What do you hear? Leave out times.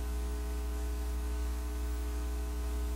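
Steady electrical mains hum with a stack of overtones over a hiss, with no game sound.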